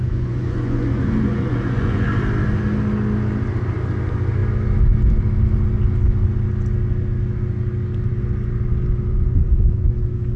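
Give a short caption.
A steady, low engine hum.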